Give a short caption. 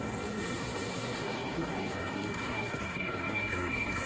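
Double-stack intermodal freight cars rolling past close by: a steady, loud rumble of steel wheels on rail with a constant high-pitched ringing tone over it.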